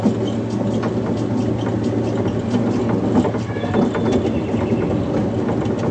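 Small electric monorail car running along its rail: a steady low motor hum with the rattle and scattered clicks of the car riding the track.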